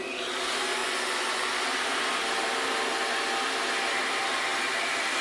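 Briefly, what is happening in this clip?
Die grinder running with its grinding stone held against the teeth of a moving bandsaw blade, giving a steady grinding hiss over a faint motor whine. This is the blade being ground in motion to true its teeth and cut down blade flutter.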